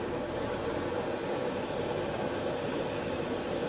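Steady rumble and hiss of a moving bus heard from inside the cabin: engine and road noise at an even level.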